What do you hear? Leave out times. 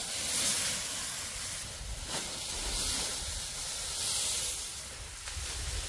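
Continuous hissing rustle.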